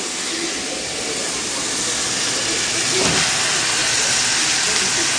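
Ground beef frying in oil in a pan, a steady sizzle that grows slightly louder.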